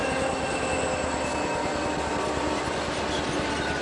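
Southern Pacific diesel locomotives passing close by, engines and wheels making a loud, steady noise with several thin whining tones held above it.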